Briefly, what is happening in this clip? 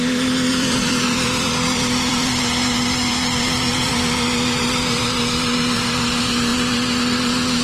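Diesel engine of a pulling truck running at full load down the track.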